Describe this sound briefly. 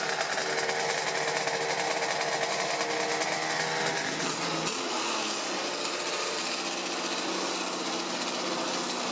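A historic Honda racing motorcycle engine idling steadily as it warms up.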